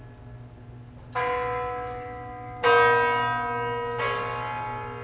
Troyes, France - Cathedral bells
The cathedral bells ringing ten, from the museum. These bells are heavy and old, but it's only an heap of terrible cauldrons. Linkage are completely dead, it's urgent to make works inside the bell tower. A sad bell ringing, this could be better.